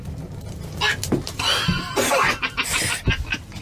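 Men laughing in short, breathy bursts, with a few sharp knocks among them.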